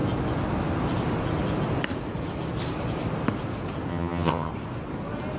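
Tennis ball being played on a hard court: three sharp pops of racket strikes and ball bounces, the loudest about four seconds in, over steady background noise.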